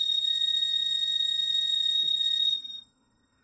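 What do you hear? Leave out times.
Piezo buzzer of a home-made flame-sensor fire alarm sounding one steady, shrill high-pitched tone.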